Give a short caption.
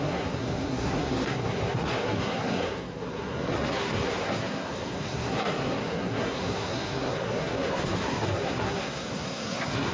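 Freight cars of a slow CSX freight train rolling over a railroad track crossing: the wheels knock out an uneven run of clacks, with thin high steel-wheel squeal running through.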